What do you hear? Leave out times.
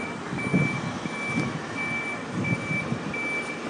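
Articulated lorry reversing: its high-pitched reversing alarm beeps steadily over the diesel engine, which swells in places as the lorry manoeuvres.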